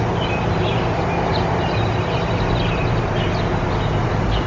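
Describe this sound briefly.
Outdoor ambience: several birds chirping and calling faintly over a steady low background hum.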